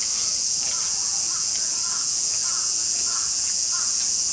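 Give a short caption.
Steady, high-pitched chorus of insects, with faint voices in the background.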